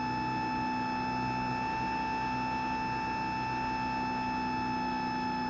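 Motor and propeller of an X-8 flying-wing RC plane in flight, a steady high whine heard from the onboard camera, rising slightly in pitch through the middle and settling back.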